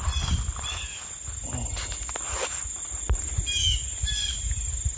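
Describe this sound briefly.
Outdoor summer ambience.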